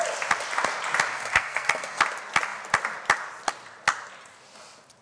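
Audience applauding: a burst of clapping that thins out and fades away over about five seconds.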